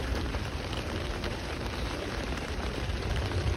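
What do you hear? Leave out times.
Steady rain falling on a tarp overhead, an even hiss with a low rumble underneath.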